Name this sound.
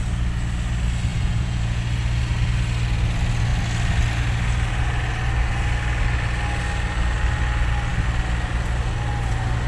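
engine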